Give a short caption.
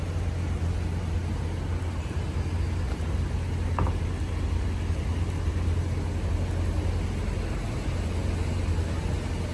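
Steady low rumble of city road traffic, with cars moving and idling along a busy street.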